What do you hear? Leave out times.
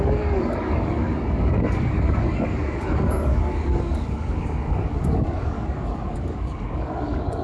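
Steady low engine rumble of passing traffic, with a few short knocks now and then.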